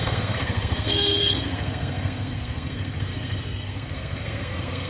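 Handheld hot air gun's blower running steadily with a low hum while it heats the solder of a Bluetooth speaker's old charging socket to remove it. A short high tone sounds briefly about a second in.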